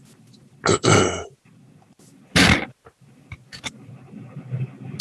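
A person breathing out near the microphone, with two short sigh-like breaths (the second the louder), then a few faint clicks over a low hum.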